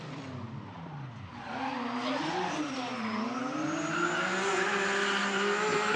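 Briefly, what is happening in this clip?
BMW E36 drift cars' engines revving up and down hard, with tyres skidding and squealing.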